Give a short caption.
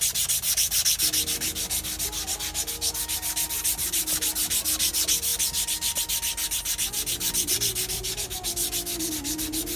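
A wooden knife handle being sanded by hand, with rapid back-and-forth strokes.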